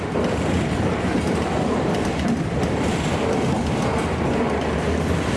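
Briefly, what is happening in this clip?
Tatra T6B5SU tram running past close by: its traction motors whine in steady tones while its wheels click over the rail joints.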